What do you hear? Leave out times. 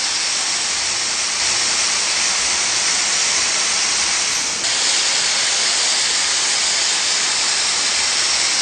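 Steady spraying hiss from robotic paint sprayers in a paint booth.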